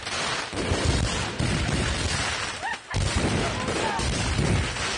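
Fireworks finale: a dense, continuous barrage of overlapping explosions and crackling from many shells fired at once, with a brief lull about three seconds in.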